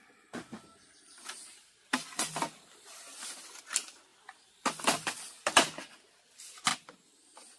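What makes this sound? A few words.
knocking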